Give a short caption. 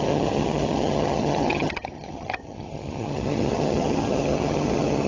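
River water rushing over a weir and through the rapids below it, a steady heavy rush.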